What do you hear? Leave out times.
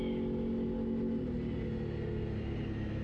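ATV engine and exhaust running under way at a steady pitch.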